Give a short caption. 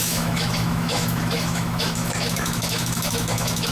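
Handling of a cuckoo clock's brass movement during assembly.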